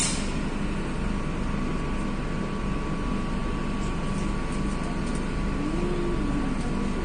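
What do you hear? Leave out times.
Madrid Metro Serie 5500 train running, its motor whine falling steadily in pitch as it slows.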